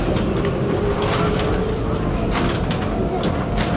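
Stockholm metro train heard from inside the carriage: a steady low rumble with short hisses and clicks about once a second, and a faint steady tone coming and going.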